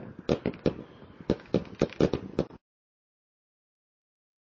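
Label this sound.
fireworks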